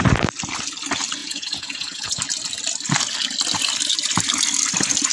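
A thin stream of water pouring and splashing into a shallow rocky pool, a steady hiss that grows slowly louder toward the end. A short, loud rustle right at the start.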